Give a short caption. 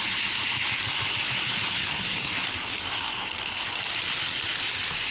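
HO-scale model train running along its track, heard close up from a camera riding on it: a steady hissing rumble of wheels and motor, with a few sharp clicks.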